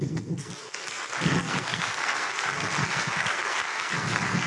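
Audience applauding: the clapping builds up about a second in and keeps on steadily, easing off slightly near the end.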